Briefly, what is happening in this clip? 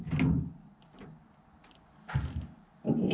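Metal pipe fittings and a pipe wrench being handled.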